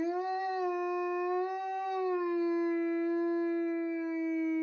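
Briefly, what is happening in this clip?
Wolfdog howling.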